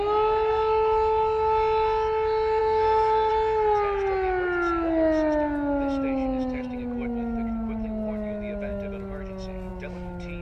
Utena, Lithuania, emergency alarm system test
Sirens in the city. Civil protection/emergency alarm system test. I went closer to sound source (siren) with my son We took a FM radio and recorded all alarms and radio warnings. This was some kind of alarm training for possible nuclear incident in Belorusian power plant.
12 May 2021, 15:00